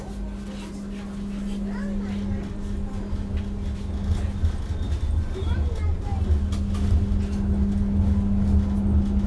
The tramway of the Belgian coast, between Lombardsijde and Nieuwpoort-Bad.